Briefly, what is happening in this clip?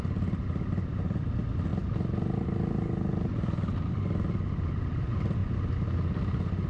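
Motorcycle engines running steadily at cruising speed, with wind and road noise.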